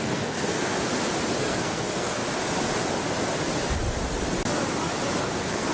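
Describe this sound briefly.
Water gushing at full pressure from a knocked-over fire hydrant, shooting high into the air: a loud, steady rush of spray and falling water.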